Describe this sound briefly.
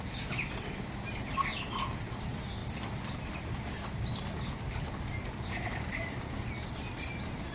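Tui calling: a scattered run of short clicks, chirps and high notes.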